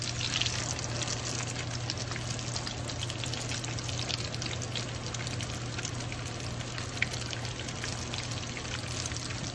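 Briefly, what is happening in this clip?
Chicken shami kebab patties shallow-frying in hot oil in a pan: a steady sizzle with fine crackling, over a steady low hum.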